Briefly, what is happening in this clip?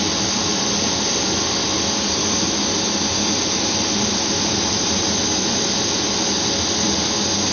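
Automatic belt-sanding machine running, its abrasive belt grinding against a large 900 mm metal pot: a steady hiss of belt on metal over the steady hum of the machine's motors.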